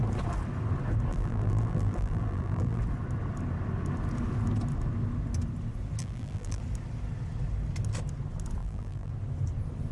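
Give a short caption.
A car driving: a steady rumble of engine and tyres on the road.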